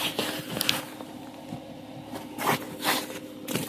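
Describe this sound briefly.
Footsteps crunching in snow and camera handling scrapes, over the steady hum of a Volkswagen Jetta idling shortly after a cold start.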